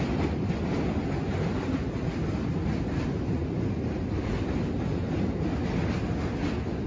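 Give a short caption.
Budd-built R32 subway train running past on a steel truss bridge.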